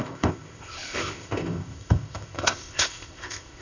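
Diamond-plate aluminium truck-bed toolbox being opened: handling rattles, a brief squeal about a second in, and two sharp metallic clicks near the end as the drop-down lid comes open on its chains.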